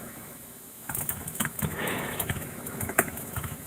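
Computer keyboard typing: a dozen or so faint, irregular keystrokes.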